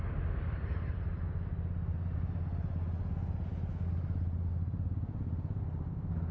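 Boeing 737 jet airliner's engines running on the runway: a steady low rumble with a broad rushing noise over it.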